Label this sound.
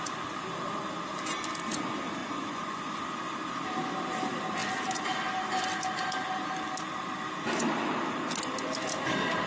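hex key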